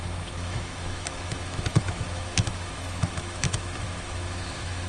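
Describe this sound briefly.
Computer keyboard typing: scattered, irregular key clicks over a steady low hum.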